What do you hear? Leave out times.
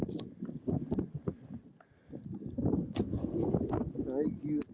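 Speech: voices talking in short spells with brief pauses.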